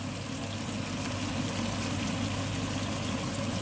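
Chicken and tomatoes cooking in oil in a pan: a steady hiss of simmering over a low hum, with one short knock near the end.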